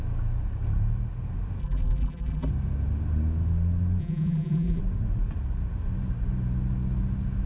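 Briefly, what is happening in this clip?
A car's engine running under way with a steady low rumble.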